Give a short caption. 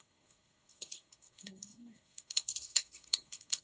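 Handling sounds of tatting: scattered sharp clicks and taps of a plastic tatting shuttle and a metal hook, with short low rubbing sounds of thread drawn through the lace.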